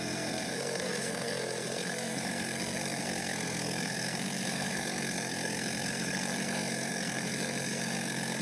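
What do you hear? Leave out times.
Mil Germany two-stroke chainsaw running at a steady idle after carburettor idle adjustment.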